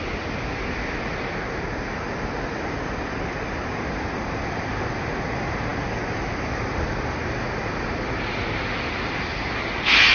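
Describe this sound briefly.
Steady rain falling, mixed with the hiss of traffic on a wet road.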